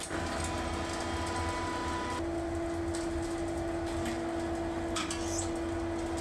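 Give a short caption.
Die-casting machine running with a steady hum and a constant whine from its hydraulic drive, over scattered metallic clinks and knocks.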